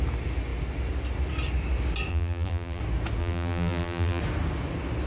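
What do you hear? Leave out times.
Concrete mixer truck's diesel engine running with a deep, steady rumble.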